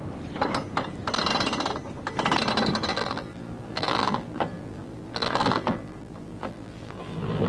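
A railway boxcar's hand brake wheel being cranked in about five short turns, its ratchet and pawl clicking rapidly with each turn as the brake is applied by hand. A low train rumble rises near the end.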